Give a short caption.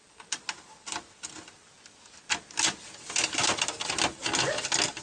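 Irregular clicks, taps and scrapes of a screwdriver and hands working at the plastic CPU heatsink retention bracket on a desktop motherboard.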